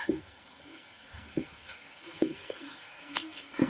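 Metal spatula scraping and clinking against a steel kadhai while stirring, with two sharp ringing metallic clinks about three and a half seconds in.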